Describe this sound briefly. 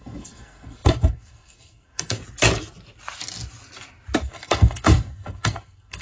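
A series of sharp knocks and clicks as a Mini Stampin' Cut & Emboss die-cutting machine and its clear plastic cutting plates are set down and handled on a cutting mat, with card stock shuffled between.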